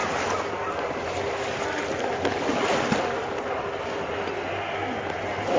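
Water sloshing and splashing around an elephant wading into a shallow stream, heard as a steady rushing noise with a few short knocks.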